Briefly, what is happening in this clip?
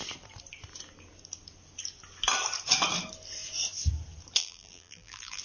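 Hands squeezing and kneading a ball of fresh butter in water in a stainless steel bowl: scattered sloshing and splashing, light clinks of steel, and a couple of low knocks of the bowl. This is the butter being washed so that no milk is left in it before it is cooked into ghee.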